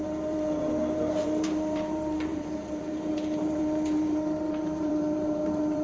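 Soap noodle plodder running with a steady electric motor hum while soap chips are fed by hand into its hopper, with a few light clicks and taps between about one and five seconds in.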